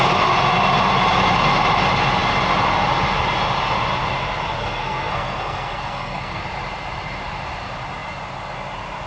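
BR 646 (Stadler GTW) diesel-electric railcar receding after passing a level crossing, its engine and running noise fading steadily and dropping slightly in pitch as it moves away.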